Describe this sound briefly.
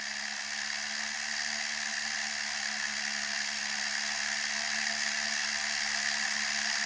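Case CVX 1195 tractor's diesel engine running steadily under way on the road, with a constant hum and a strong high-pitched mechanical noise.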